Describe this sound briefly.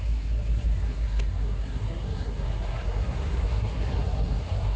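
Steady low rumble of road and engine noise heard from inside a car driving slowly in traffic.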